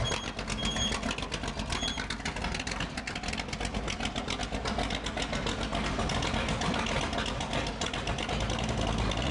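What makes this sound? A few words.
motorcycle engine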